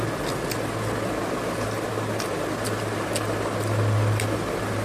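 Steady low hum in the room, swelling briefly about four seconds in, with a few faint clicks of a man chewing roasted chicken.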